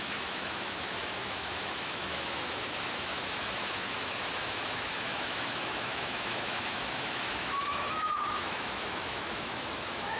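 Steady, even rushing noise, like flowing water or air, strongest in the high range. A short, slightly rising high tone sounds a little after seven and a half seconds in, the loudest moment.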